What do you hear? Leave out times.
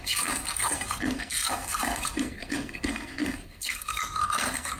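Hard clear ice being crunched and chewed in the mouth: a steady run of sharp, regular crunches with a few short pauses.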